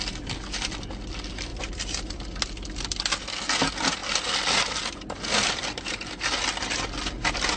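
Paper wrapping crinkling and rustling as a sandwich wrapped in white paper is unfolded by hand, in quick irregular crackles.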